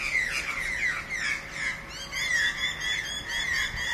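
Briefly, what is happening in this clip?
Sulphur-crested cockatoos and pied butcherbirds squabbling in the trees.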